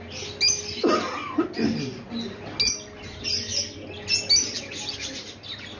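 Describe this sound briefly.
Pet parrots in a breeding aviary (lovebirds, budgerigars and cockatiels) chirping and calling, many short high chirps from several birds at once.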